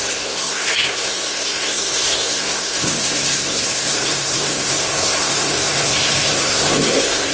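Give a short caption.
Shower water spraying onto a person and the tiled floor of a motorized body-washing column, the hiss rising and dipping as he moves under it, with a thin steady whine from the spinning brush head running underneath.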